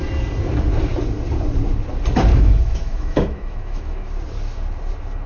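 Seibu 2000 series electric train running, heard inside the car: a steady low rumble with sharp mechanical clunks at the start and twice more, about a second apart, midway through.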